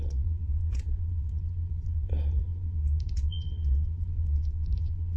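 Scattered soft clicks and smacks of eating with the fingers while tearing baked chicken apart, over a steady low hum.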